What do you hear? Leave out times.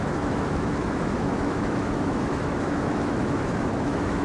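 Radio-controlled plane's pusher propeller and motor running at a steady throttle, picked up by an onboard camera. It sounds as one held hum-like tone under rushing airflow noise.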